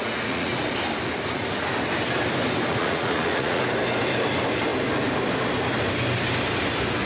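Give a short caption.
Double-stack intermodal freight train's container cars rolling past at speed: a steady rumble and clatter of steel wheels on the rails that holds evenly throughout.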